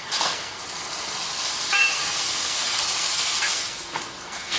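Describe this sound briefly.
Automatic chain link fence weaving machine running.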